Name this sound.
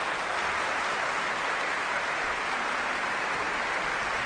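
applause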